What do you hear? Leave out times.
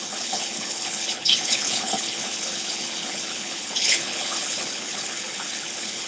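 Kitchen tap running steadily into the sink, a faint even hiss, with a few light clicks and knocks from handling scattered through it.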